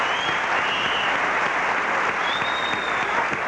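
Audience applauding: dense, steady clapping from a large crowd.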